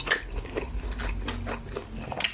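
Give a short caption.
Close-miked biting and chewing of chewy braised pig's trotter (jokbal), a constant run of quick wet clicks and smacks from the mouth.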